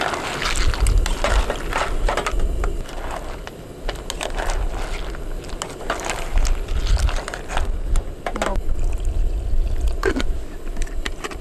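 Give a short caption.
A ladle stirring a pot of steaming broth on a portable gas burner, scraping and knocking against the pot in a run of irregular clicks, over a steady low rumble.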